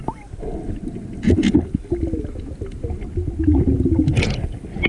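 Muffled underwater sound picked up by a GoPro in its waterproof housing. A steady low rumble of moving water runs through it, with sharp clicks and knocks about five times and a wavering hum in the middle.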